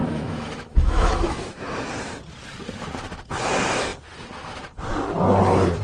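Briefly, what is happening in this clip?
Sound-designed giant ground sloth (Megatherium) voice, assembled from bear, moose and monster sound-library calls: a series of roars of varying length with short gaps between them.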